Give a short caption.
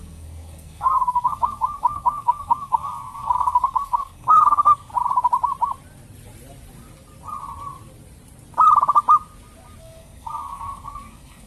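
Zebra dove (perkutut) singing: several phrases of quick, staccato cooing notes.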